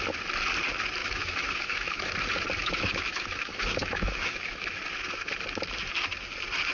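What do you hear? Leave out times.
Mountain bike descending a steep, rough dirt trail: tyres crunching over dirt and rock with a constant rattle and knocking from the bike.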